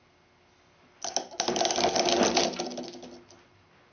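A pair of 3D-printed plastic bevel gears being driven to failure under rising torque, the teeth stripping and shattering in a burst of rapid cracking and clattering. It starts about a second in and dies away over about two seconds, with one last click near the end.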